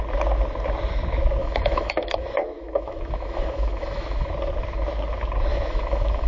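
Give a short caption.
Mountain bike climbing a steep concrete track: steady low rumble of wind on the microphone and the knobby tyre rolling on the concrete.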